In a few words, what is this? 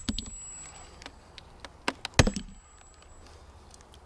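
sledgehammer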